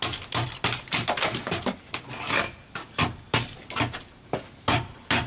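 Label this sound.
bark spud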